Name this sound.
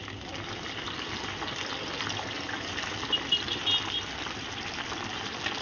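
deep frying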